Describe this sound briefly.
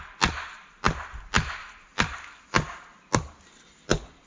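A wooden mallet driving wooden stakes into the ground.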